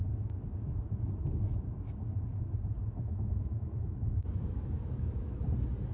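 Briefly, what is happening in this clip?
Steady low rumble of a car's road and engine noise heard from inside the cabin while driving at highway speed.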